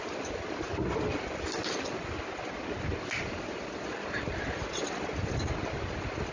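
Pineapple rind being sliced off against a bonti, a curved blade fixed upright on a stand, as the fruit is pushed and turned against the edge. A few sharp cutting clicks and knocks stand out over a low background, the loudest about a second in.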